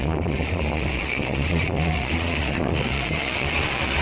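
Track-repair machinery running with a steady hum, with wind on the microphone and a few scattered knocks from work on the rails.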